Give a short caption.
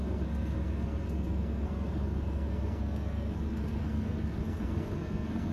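Cabin sound of a 2001 Orion V transit bus under way: its Detroit Diesel Series 50 inline-four diesel runs with a steady drone over low road rumble.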